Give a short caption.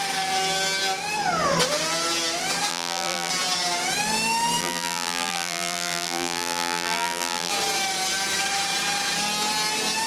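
A 5-inch disc sander with a 40-grit disc sanding a fiberglass boat seat base.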